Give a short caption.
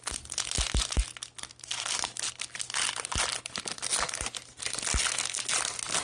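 Foil wrapper of an Upper Deck hockey card pack being torn open and crinkled.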